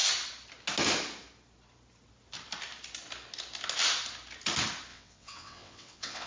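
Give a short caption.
Cordless drill with a socket on it spinning in short runs, four main ones in two pairs, with light clicks between, backing out bolts to take the generator off a Ford flathead V8-60.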